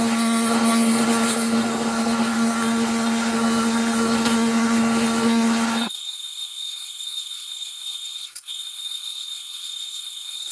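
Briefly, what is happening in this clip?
A steady machine hum.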